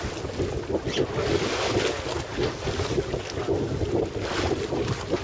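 Wind buffeting the microphone on a boat at sea, with rough, gusty noise from the wind and water washing on choppy waves.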